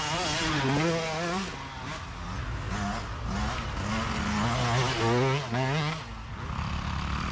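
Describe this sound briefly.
Dirt bikes racing past one after another, their engines revving up and dropping back over and over as the riders work the throttle and shift.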